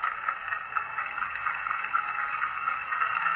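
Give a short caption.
A LokSound Select sound decoder in an HO-scale model GE U25B plays a diesel locomotive prime mover through the model's small speaker, being manually notched up to higher throttle.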